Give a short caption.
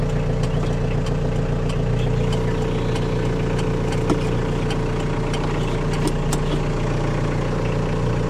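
Renault Kangoo's 1.9-litre diesel engine idling steadily in its first run after standing four years.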